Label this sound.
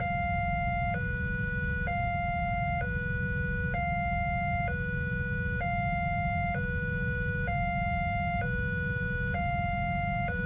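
crossing siren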